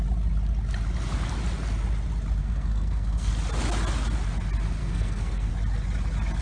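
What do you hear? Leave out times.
The 2000 Mach One 314's engine runs at low speed as the boat moves off across the water.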